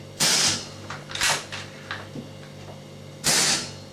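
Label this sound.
air rifle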